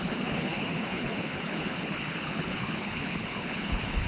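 Water falling in a cave shaft: a steady, even rush with no breaks.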